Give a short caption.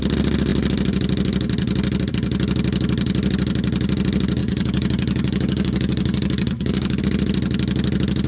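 2015 Indian Scout's V-twin engine, fitted with a Samson Cannon slip-on exhaust with the baffles out, cold-started.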